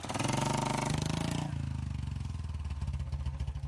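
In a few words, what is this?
motorcycle engine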